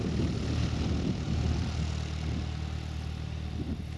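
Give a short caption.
Cessna 172's piston engine and propeller running at low taxi power close by, a steady low drone.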